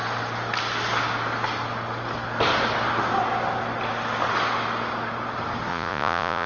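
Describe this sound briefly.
Ice hockey play near the net: skates scraping on the ice.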